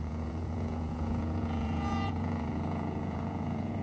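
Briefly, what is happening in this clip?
Diesel engines of tandem-axle dump trucks labouring up a steep grade, running steadily at a low pitch.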